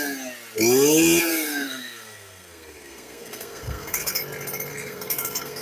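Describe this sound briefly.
Stihl FS250 brush cutter's two-stroke engine being revved again and again.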